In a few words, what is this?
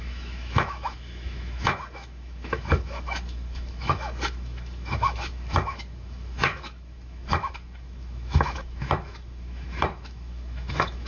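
knife chopping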